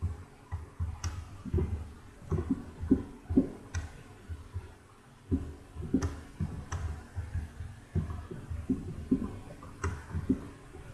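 Computer mouse in use on a desk: scattered light button clicks, about one every second or two, with low irregular knocks and rubbing as the mouse is dragged to draw lines.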